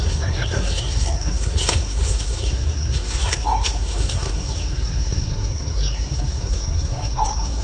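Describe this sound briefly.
Forest ambience: a steady high insect drone over a low rumble.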